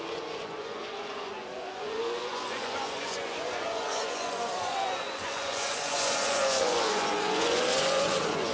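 Two drift cars' engines revving up and down as they slide through a turn in tandem, with tyres squealing and hissing. The sound grows louder in the second half as the cars come nearer.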